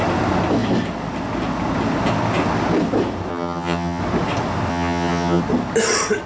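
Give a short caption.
Train running on rails, heard from the driver's cab: a steady rumble.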